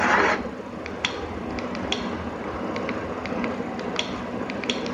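A handful of faint, irregular clicks of remote-control buttons being pressed to move through on-screen menus, over a low hiss. TV dialogue is heard briefly at the very start and then drops away.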